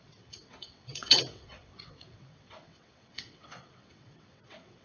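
Small hard-plastic clicks and taps of LEGO minifigure pieces being handled and pressed together, with the loudest cluster of clicks about a second in and a few lighter ticks after.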